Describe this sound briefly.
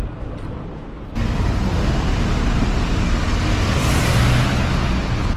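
Street ambience with road traffic passing, broken into several segments that change abruptly.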